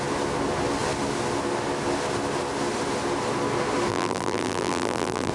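Boat engine running steadily under way, with wind and water rushing past the hull.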